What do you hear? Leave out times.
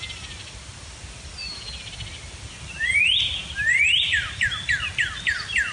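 A bird singing.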